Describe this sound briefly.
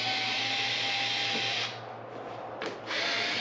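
Cordless screw gun running in three long stretches as it backs out the screws under a car's front bumper.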